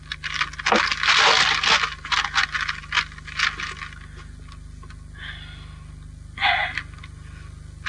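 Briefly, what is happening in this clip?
A large newspaper rustling and crackling as its pages are leafed through and folded.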